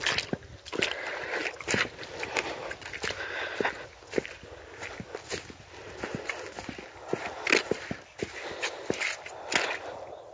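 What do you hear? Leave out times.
Footsteps at a steady walking pace on a wet, muddy dirt track strewn with dead leaves.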